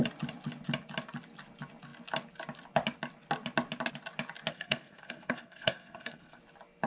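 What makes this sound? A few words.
stir stick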